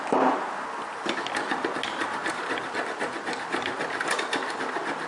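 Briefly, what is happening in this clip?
Hard Parmesan cheese being grated on a stainless steel box grater: a quick run of rasping strokes.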